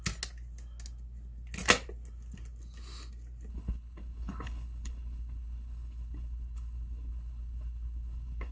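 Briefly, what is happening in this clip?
A padlock in its plastic blister pack being handled and clamped into a metal lockpicking vise: rustling plastic with sharp clicks and knocks of metal on metal.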